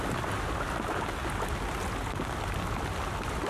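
Steady rain falling on shallow floodwater and grass: an even patter with scattered sharp drop ticks.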